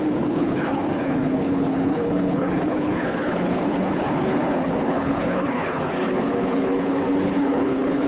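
Race truck engine running on a dirt oval: a steady drone whose pitch rises and falls a little.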